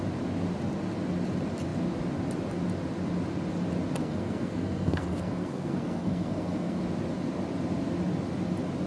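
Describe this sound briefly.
A steady low machine hum, with a few faint clicks as a knife slits chilies open.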